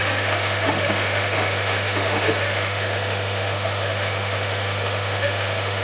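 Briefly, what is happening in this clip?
Two electric roller garden shredders, a Bosch AXT 2300 and an Atika LH 2500, running steadily with a constant motor hum while thuja branches are fed through them.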